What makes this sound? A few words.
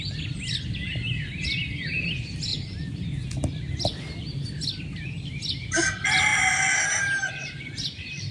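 rooster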